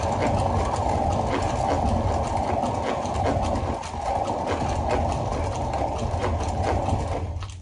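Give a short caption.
Paint-pouring spinner turning a canvas, a faint steady whir with a patter of small clicks.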